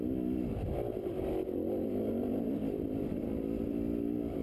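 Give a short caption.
Dirt bike engine running under way, its revs rising and falling with the throttle.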